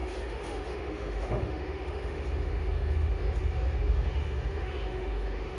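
A steady low rumble, growing a little louder in the middle, with a faint steady hum above it.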